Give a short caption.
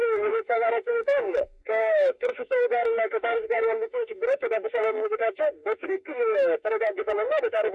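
Speech only: a person talking over a telephone line, the voice thin and narrow-band, with a few short pauses.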